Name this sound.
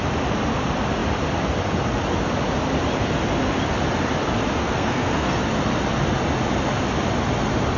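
river rapids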